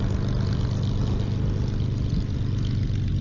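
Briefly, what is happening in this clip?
Twin-seat Spitfire's V12 piston engine running with a steady low drone as the aircraft taxis away across the airfield. Voices of nearby people and wind on the microphone can be heard over it.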